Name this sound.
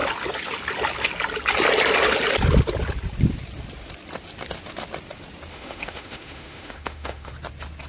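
wet mud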